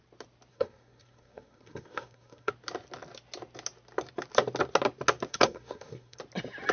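Stiff clear plastic of a doll box's window crackling and crinkling as it is cut and pulled open with scissors. A run of sharp crackles, scattered at first and thickest about two and a half to five and a half seconds in.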